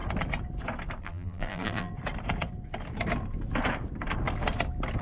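Anchor chain clanking link by link over the bow windlass as it is hauled in, a quick irregular run of metallic clicks and knocks, with wind rumbling on the microphone.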